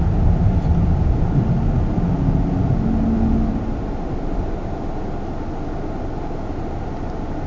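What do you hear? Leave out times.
Car running along a snowy street, with engine and tyre noise heard from inside the cabin as a steady low rumble.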